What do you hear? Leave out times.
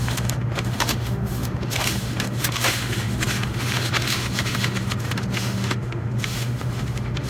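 Hand work on EPDM rubber roofing flashing.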